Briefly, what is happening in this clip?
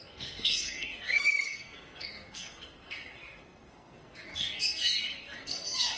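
African grey parrot chirping and whistling in a quick run of short calls and pitch glides.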